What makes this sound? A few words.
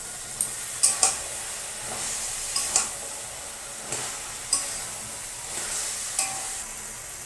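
frying food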